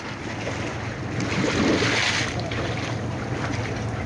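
Wind rushing over the microphone together with the wash of the sea, a steady noisy rumble that swells briefly about two seconds in.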